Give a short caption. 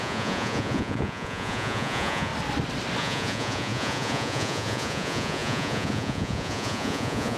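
Strong wind blowing hard across the microphone: a loud, steady rushing with a low buffeting rumble.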